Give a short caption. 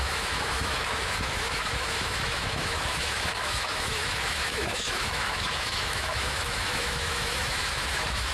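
Oil sizzling steadily as potato fries deep-fry in a black iron skillet.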